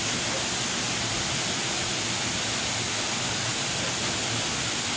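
Waterfall pouring down a rock face onto boulders and into a pool, heard close by as a steady, even rush of water.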